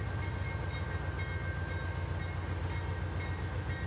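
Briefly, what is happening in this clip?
CSX GE freight diesel locomotives, led by two AC44CWs, passing close by with a heavy, steady engine rumble.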